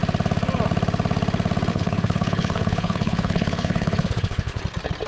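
Briggs & Stratton 190 cc single-cylinder go-kart engine running steadily, then shut off about four seconds in, its firing slowing and stopping within a second.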